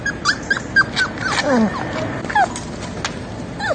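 Brittany spaniel puppies whimpering and yipping: a quick run of short, high squeaks that fall in pitch, several a second, with a lower falling whine about one and a half seconds in and a few sharp clicks among them.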